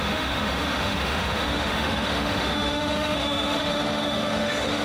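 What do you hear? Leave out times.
Claas Jaguar 970 forage harvester's MAN V8 engine running with a steady high whine, growing gradually louder as the machine drives up and passes close by.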